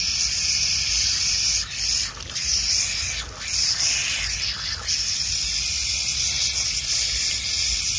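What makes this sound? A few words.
running water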